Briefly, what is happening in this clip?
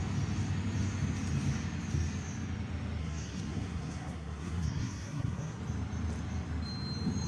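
Volvo B290R city bus driving, heard from inside the cabin: a steady low engine and road rumble with light rattles and knocks.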